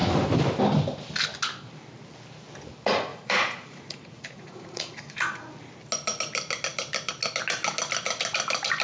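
Eggs cracked into a ceramic bowl: a few separate sharp taps and clicks of shell against the bowl. About five and a half seconds in, chopsticks start beating the eggs in the bowl, a rapid, steady clicking of the chopsticks against the ceramic.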